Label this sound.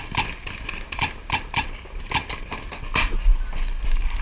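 paintball gun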